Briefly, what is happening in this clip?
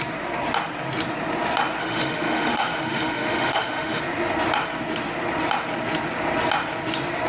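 Metal shaper cutting the side of a steel block.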